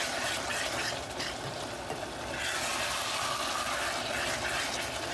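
Chopped onions and tomatoes sizzling as they fry in oil in a stainless steel saucepan, stirred with a wooden spatula. The sizzle softens for about a second and a half, starting about a second in, then comes back full.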